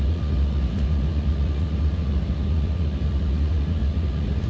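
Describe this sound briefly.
Jet airliner cabin noise in flight: a steady low rumble of engines and airflow heard from a window seat, with a faint high steady whine running under it.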